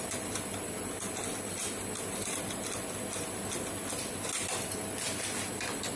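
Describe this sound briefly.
Small irregular metal clicks and ticks of a screwdriver turning the screws of the metal blank covers over the empty power-supply slots of a Cisco Catalyst 9200 switch.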